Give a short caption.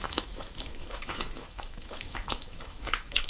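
Close-miked mouth sounds of a person chewing soft food (ugali, stewed cabbage and beef) eaten by hand, with a steady run of frequent small wet clicks.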